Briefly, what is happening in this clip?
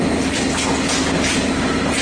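Range cooker's electric fan oven running while it preheats, a steady hiss with a faint hum.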